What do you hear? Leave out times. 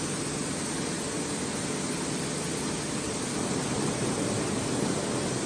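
Fortified rice production line machinery running.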